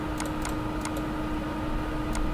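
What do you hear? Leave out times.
A handful of short, sharp computer mouse clicks, irregularly spaced, over a steady electrical hum and background hiss.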